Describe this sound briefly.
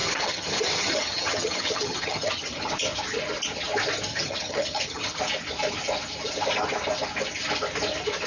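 Pet lovebirds in a wire cage.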